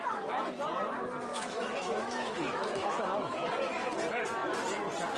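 Many people talking at once: a steady background of overlapping conversation from a crowd of guests, with no single voice standing out.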